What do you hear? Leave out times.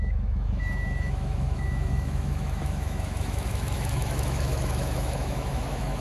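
2006 Subaru STI's turbocharged flat-four engine idling with a steady low drone, running smoothly now that new spark plugs have cured the cylinder-4 misfire.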